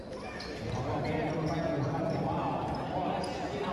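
Basketball being dribbled on an indoor court amid the voices and shouts of a crowd, in a large gym.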